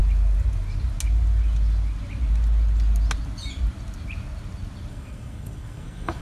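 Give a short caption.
Wind buffeting a phone microphone in uneven low rumbles, with a few faint sharp clicks and faint bird chirps.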